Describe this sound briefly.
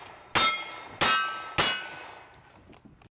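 Revolver shots, each answered by the metallic ring of a struck steel target, in quick strings.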